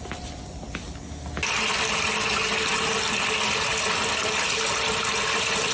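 Water gushing from a hose into a large aluminium stockpot, starting suddenly about one and a half seconds in and running steadily. Before it, a few faint clicks.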